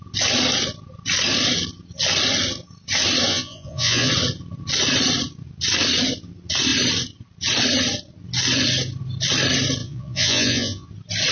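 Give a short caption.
A buffalo milked by hand.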